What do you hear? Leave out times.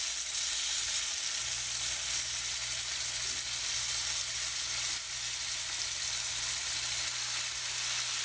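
Marinated fish pieces frying in oil in a nonstick pan, a steady sizzle throughout.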